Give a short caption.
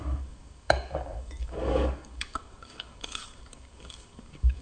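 A person chewing food close to the microphone: a run of small irregular crunches and clicks, with a few louder sharp clicks.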